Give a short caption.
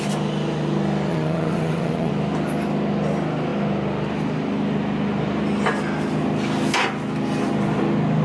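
Hand work on a pickup's fuel filter from underneath: scattered sharp clicks and metal knocks as the filter and its fittings are screwed into place, over a steady low hum.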